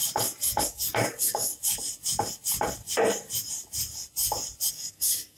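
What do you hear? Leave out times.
A wooden rolling pin rolling flatbread dough out on a round wooden board.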